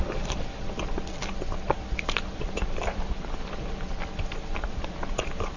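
A bite into a soft brioche roll topped with cream cheese, then close-miked chewing, heard as many small, scattered clicks and ticks.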